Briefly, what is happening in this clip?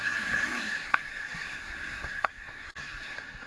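Snowmobile engine running under way, its pitch rising and falling again and again as the throttle is opened and eased, with a steady high whine over it. The sound breaks off and picks up again abruptly several times.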